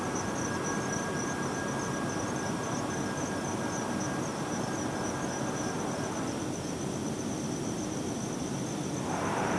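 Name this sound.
rocket venting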